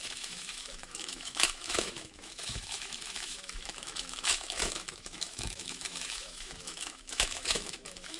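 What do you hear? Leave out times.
Foil trading-card pack wrappers crinkling and tearing as packs are ripped open and handled.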